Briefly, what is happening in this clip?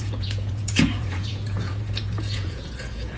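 Close-up chewing of a mouthful of raw leafy greens with papaya salad: many small crisp crunching clicks.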